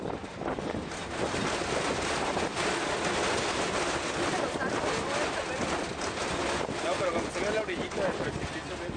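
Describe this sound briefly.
Loud, steady rush of wind buffeting the microphone over the running and rattling of a truck on a rough dirt road, heard from its open-sided cargo bed, with frequent small jolts.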